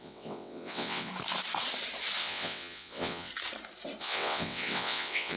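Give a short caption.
Miniature dachshund puppies play-wrestling on a woven rug: faint scuffling and rustling with scattered claw clicks and soft knocks.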